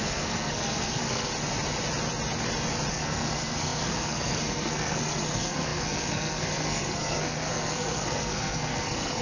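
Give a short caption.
Inside a semi-truck's cab driving at highway speed in heavy rain: a steady diesel engine drone mixed with the hiss of rain and wet tyre spray.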